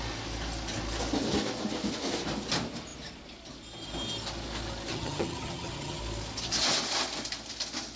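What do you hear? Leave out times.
Diesel engines of a JCB 3DX backhoe loader and a John Deere tractor running steadily, with a few brief clattering bursts as earth and rock are tipped from the loader's bucket into the tractor's trolley.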